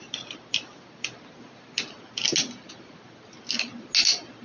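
Irregular sharp plastic clicks and scrapes from Beyblade launchers and ripcords being handled, with the loudest clicks a little after four seconds in.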